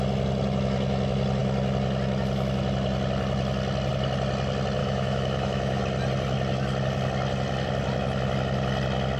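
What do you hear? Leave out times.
Boat's diesel engine droning steadily and loudly.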